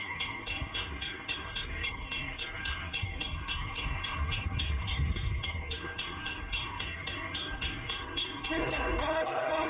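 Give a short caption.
Diesel locomotives idling with a steady hum.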